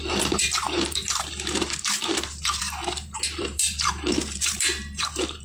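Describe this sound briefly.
Ice being bitten and crunched close to the mouth, with many sharp cracks and chewing crunches.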